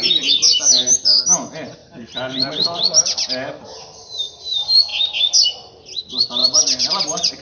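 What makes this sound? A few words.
seedeater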